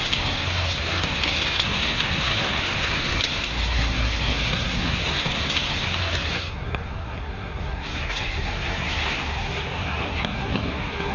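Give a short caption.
Rain falling onto a water surface, a steady dense patter and hiss, with occasional low rumbles.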